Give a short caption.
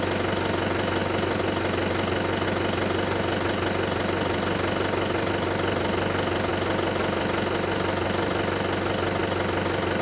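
An engine idling steadily with a continuous low hum.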